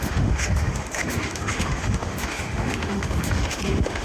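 Footsteps of several people walking on a concrete path, a scatter of light, sharp steps, with indistinct voices of people around.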